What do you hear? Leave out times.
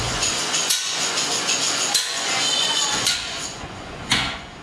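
Metal lathe cutting steel, with a high squeal from the cutting tool over the machine's running noise.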